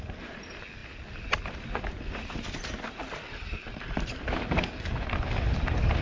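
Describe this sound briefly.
Mountain bike riding down a rough dirt singletrack: wind buffeting the camera microphone in a heavy low rumble, with repeated sharp clicks and knocks as the bike rattles over bumps.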